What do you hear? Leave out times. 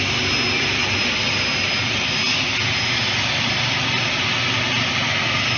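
Aluminium corner-key cutting machine running idle: a steady whirring mechanical noise with a low hum and a thin high whine, unchanging throughout.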